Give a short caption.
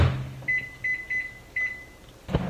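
A microwave oven is shut with a loud thump.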